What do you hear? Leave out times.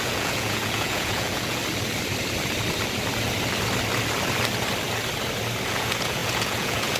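Flash-flood water rushing and churning through a ditch, with rain falling. A steady low hum runs underneath.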